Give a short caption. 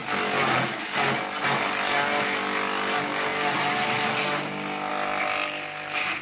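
Small electric grass chopper cutting a bundle of fresh green fodder grass pushed into its chute.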